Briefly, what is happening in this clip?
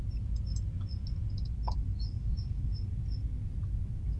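Room tone with a steady low hum.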